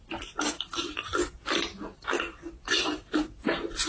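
Close-miked mouth sounds of a person chewing food, with an irregular run of short chews and smacks, several a second, the strongest around the middle and near the end.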